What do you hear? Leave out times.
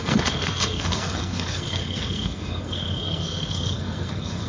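An insect trilling.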